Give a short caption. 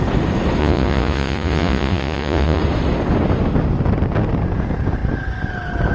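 A go-kart engine runs at speed, its pitch sliding up and down as the kart slows for corners and accelerates out of them, over a heavy steady rumble.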